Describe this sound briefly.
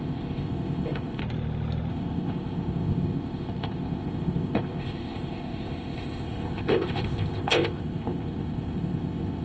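Komatsu mini excavator's diesel engine running steadily as the operator works the bucket.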